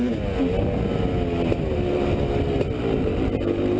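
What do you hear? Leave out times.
1985 Honda CR500's two-stroke single-cylinder engine under load while riding, its pitch climbing and dropping back again and again as the throttle is opened and closed.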